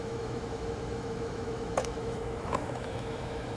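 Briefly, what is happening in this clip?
DC TIG arc from an Everlast 210EXT inverter welder, started with high frequency and burning steadily with a quiet, even hum under foot-pedal control.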